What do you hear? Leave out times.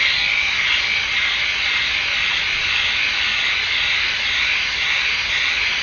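Flawless Legs battery-powered electric leg shaver running, a steady high-pitched whirring hiss as its rotary head glides over the skin of a leg.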